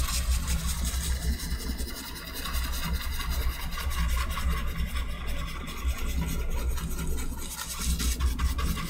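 Large bristle brush scrubbing and rubbing over a wet oil-painted canvas, an uneven scratchy rasp as the brush fluffs and softens the bottoms of freshly painted clouds.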